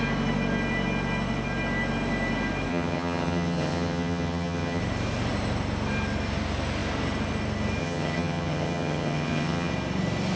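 Steady mechanical din of an automated precast-concrete demoulding and pallet-stacking line running, with several steady hum tones over the noise. A deeper rumble strengthens about three seconds in.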